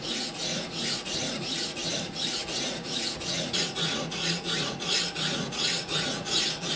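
A 220-grit sharpening stone on an Edge Pro guide rod is stroked rapidly back and forth along a poultry-shear blade clamped in the scissor attachment. The result is a steady, even rasping scrape, about two or three strokes a second, as the coarse stone grinds metal off a dull spot along the edge.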